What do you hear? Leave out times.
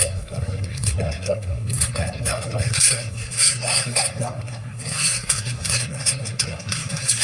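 A dog eating dry kibble from a metal bowl: rapid, irregular crunching and small clicks of kibble and bowl, over a low steady rumble.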